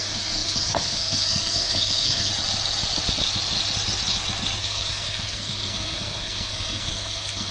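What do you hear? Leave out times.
Yogurt-marinated boneless chicken sizzling in hot oil and butter in a frying pan.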